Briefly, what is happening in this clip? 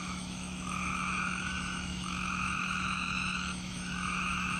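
A dense night chorus of spring peepers, with calls overlapping and coming and going in waves. A steady high cricket trill and a steady low hum run underneath.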